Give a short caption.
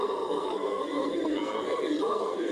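Venezuelan red howler monkeys (Alouatta seniculus) howling in a steady, unbroken chorus of deep, throaty sound, produced through the enlarged hyoid bone in the throat that acts as a soundbox.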